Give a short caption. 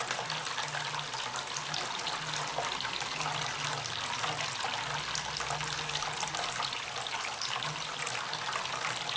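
Tabletop water fountain running: a thin stream of water pours steadily from a spout into a water-filled bowl, a continuous trickling splash that stays even throughout.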